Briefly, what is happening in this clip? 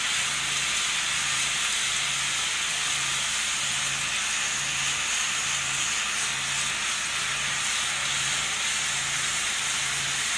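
Steady hiss of heavy rain falling on paving.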